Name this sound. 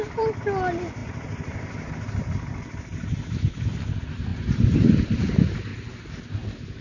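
wind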